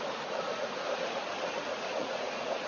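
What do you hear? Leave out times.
O-gauge model trains running around the layout: a steady rumble of wheels rolling on three-rail track and the locomotives' motors.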